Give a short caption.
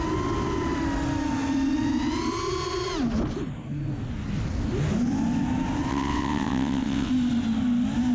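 Racerstar BR2205 2300kv brushless motors of a 5-inch FPV race quad whining, the pitch rising and falling with the throttle, over a rumble of wind on the onboard camera.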